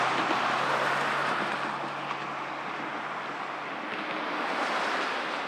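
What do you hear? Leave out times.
Distant jet noise from an Airbus A330-243's Rolls-Royce Trent 700 engines on the runway for takeoff.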